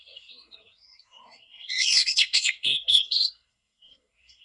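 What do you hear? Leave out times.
Oriental magpie-robin (kacer) singing in full voice.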